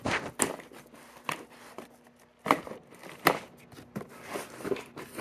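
Irregular rustles and sharp clacks of a fabric tool pouch and its plastic clip hardware being handled, about a dozen separate knocks with the loudest a little under a second apart near the middle.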